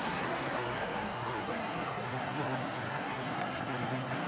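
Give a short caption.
TTC Bombardier Flexity Outlook streetcar moving around a loop on curved track: a steady rumble of wheels and running gear.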